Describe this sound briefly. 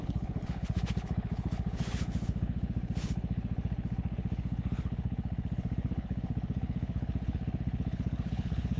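Single-cylinder engine of a 2017 Honda Grom with an Arrow X-Kone exhaust, pulling along a dirt trail with the throttle rising and falling.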